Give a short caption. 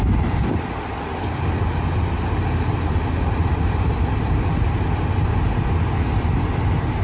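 2700 series diesel railcar's engines running with a steady low rumble while the train stands at the platform.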